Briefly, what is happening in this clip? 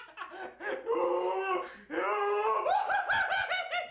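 A man laughing hysterically in long strings of rapid, high-pitched 'ha's, broken by short gaps for breath.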